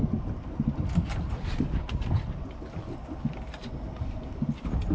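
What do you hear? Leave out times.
Wind buffeting the microphone with a gusty low rumble, broken by scattered knocks and clicks.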